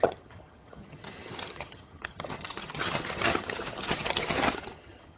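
Clear plastic overwrap crinkling as wrapped chair parts are handled and shifted, after a single sharp click just after the start.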